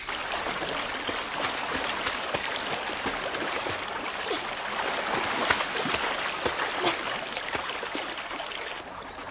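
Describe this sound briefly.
Soft, even rush of stream water with light rustling and small clicks in the undergrowth.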